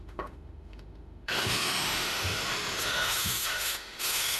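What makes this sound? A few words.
hammer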